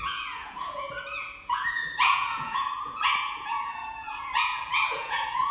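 Dog crying out in a rapid string of high-pitched yelps and howls, many of them sliding down in pitch, in distress as it is given an injection in the scruff of the neck.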